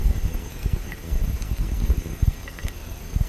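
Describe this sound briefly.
Wind buffeting an outdoor camera microphone, an uneven low rumble that rises and falls, with scattered faint high ticks.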